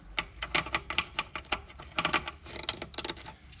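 Wires being handled and tugged in a plastic spa control box: a quick, irregular run of small clicks and rustles over a low rumble.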